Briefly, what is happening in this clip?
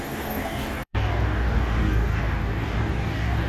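Siemens Combino tram running, a low rumble with the whine of its electric traction motors rising and falling in pitch.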